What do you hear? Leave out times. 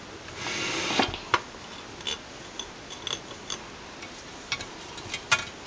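Fingers and nails tapping and rubbing on a KitchenAid stand mixer's painted metal housing, with the mixer switched off.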